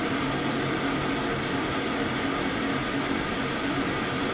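Kitchen range hood exhaust fan running steadily: an even rush of air with a low hum underneath.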